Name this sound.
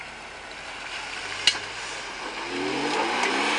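jeep engine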